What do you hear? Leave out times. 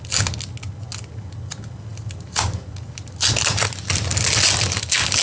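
Trading card packs being torn open: wrappers tearing and crinkling in short scratchy bursts.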